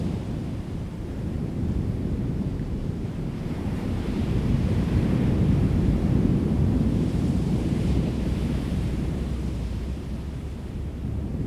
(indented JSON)
{
  "title": "南田村, Daren Township - the waves",
  "date": "2014-09-05 14:19:00",
  "description": "Sound of the waves, The weather is very hot, Circular stone coast\nZoom H2n MS +XY",
  "latitude": "22.29",
  "longitude": "120.89",
  "altitude": "1",
  "timezone": "Asia/Taipei"
}